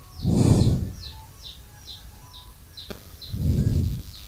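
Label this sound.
bird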